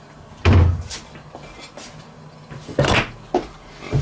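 Kitchen cupboard door being opened and shut while a plate is fetched. There is one heavy knock with a low thud under a second in, then a few lighter knocks and clicks near the end.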